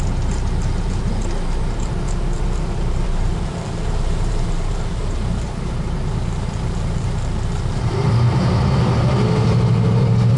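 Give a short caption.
1998 MAN NG 313 articulated bus's diesel engine running with a low rumble.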